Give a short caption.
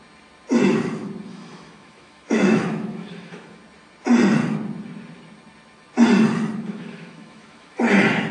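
A man breathing out hard with each repetition of a heavy one-arm dumbbell row.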